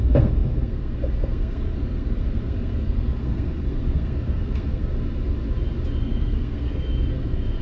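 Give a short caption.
Steady low rumble of a stationary Metrolink commuter train with its diesel power idling, heard from inside the passenger coach.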